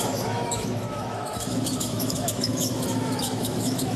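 Basketball arena ambience: a steady crowd murmur, with short sharp ball and shoe sounds from the court coming thicker in the second half.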